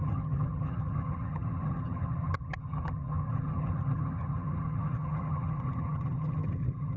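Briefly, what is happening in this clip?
Steady wind and road rumble picked up by an action camera mounted on a racing bicycle riding at speed, with a constant low drone.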